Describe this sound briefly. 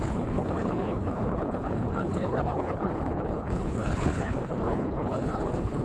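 Wind buffeting the microphone in a loud, steady rumble, with sea waves washing on the beach behind it.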